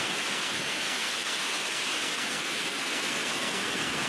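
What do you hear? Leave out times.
Ocean surf breaking and washing ashore: a steady rush of noise that swells slightly from time to time.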